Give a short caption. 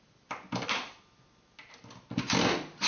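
Cordless drill-driver running a wood screw through a wooden mounting block into the wall stud.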